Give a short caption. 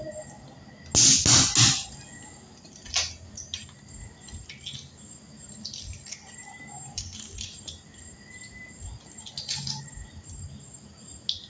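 Tableside eating sounds: a spoon clinking against a glass bowl and a balut duck egg being tapped and its shell peeled. They come as scattered clicks and taps.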